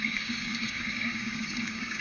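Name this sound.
water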